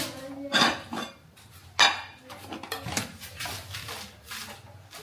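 Cooking pots and metal utensils clattering: a few sharp knocks and clinks, the loudest about half a second in and again over one and a half seconds in.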